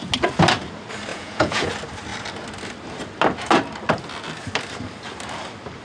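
A sow's hooves knocking on a ribbed metal loading ramp as she walks: a handful of irregular hard knocks, the loudest a little under three and a half seconds in.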